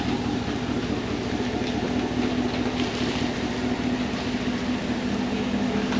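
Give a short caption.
Farm machinery engine running steadily at low speed with an even drone as a welded piece of old equipment is backed slowly out of the shop.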